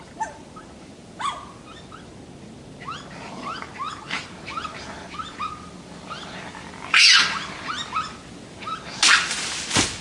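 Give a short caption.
Raccoons chirping and twittering: a quick run of short, rising squeaky calls.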